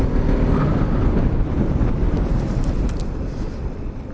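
Motorcycle engine running as the bike rides along, mixed with heavy wind rumble on the microphone. The sound eases off toward the end as the bike slows.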